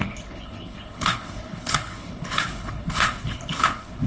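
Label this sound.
knife chopping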